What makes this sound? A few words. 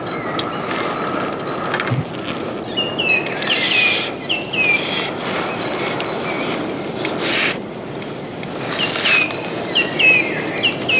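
birds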